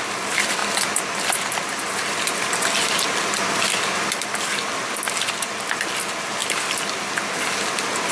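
Raw pig intestines being squeezed and kneaded by a gloved hand in a stainless steel bowl: irregular wet squelches and small crackles over a steady faint hiss.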